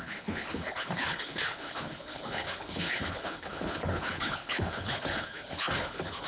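Two dogs, a Finnish Lapphund and a small white dog, panting and scuffling as they play-wrestle on a hide rug, in quick irregular bursts.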